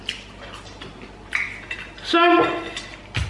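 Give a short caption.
Eating at a table with the fingers: scattered light clicks and taps from picking at a plate of fried chicken and fries.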